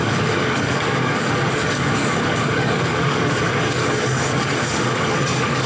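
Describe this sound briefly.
Small clicks and clinks of carburetor parts (vacuum slide, diaphragm, needle, springs) being handled in gloved hands and set down.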